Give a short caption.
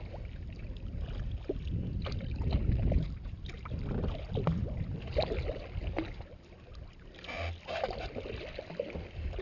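Sea kayak being paddled: a double-bladed paddle dipping and splashing with each stroke and water swishing along the hull, with irregular low rumbling surges throughout.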